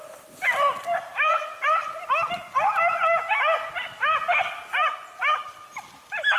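A pack of beagles giving tongue while running a rabbit's scent trail: short, overlapping baying yelps from several hounds, several a second, fading away near the end.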